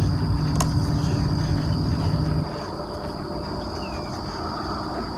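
Baitcasting fishing reel being cranked, a low whirr that stops sharply about two and a half seconds in, over a steady high drone of insects; a short click near the end.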